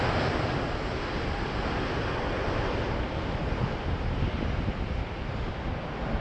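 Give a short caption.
Airbus A350's Rolls-Royce Trent XWB jet engines.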